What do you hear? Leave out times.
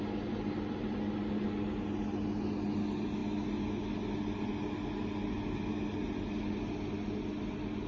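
Sysform 50B perfect binding machine running with a steady electric motor hum.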